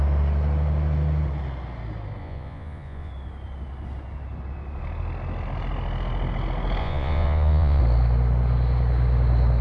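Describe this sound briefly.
Diesel container-delivery truck's engine running and changing pitch as it drives and maneuvers.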